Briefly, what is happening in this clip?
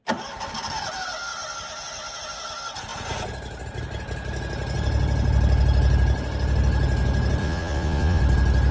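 2022 Scag Patriot zero-turn mower's engine being started with the key.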